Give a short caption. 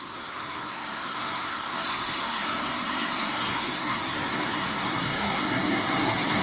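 Trenord ALe 582 electric multiple unit pulling into the station.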